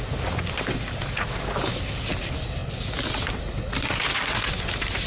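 Sheets of paper rustling as documents in a folder are leafed through, in a few short, faint bursts.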